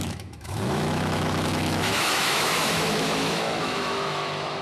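A 1967 Camaro drag race car's engine at full throttle, launching off the line and accelerating away down the strip. The engine note dips briefly about half a second in, then climbs in pitch and fades as the car pulls away.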